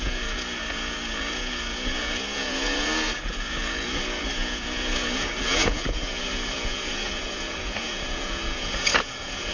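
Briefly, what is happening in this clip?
Dirt bike engine running as it rides a rough trail.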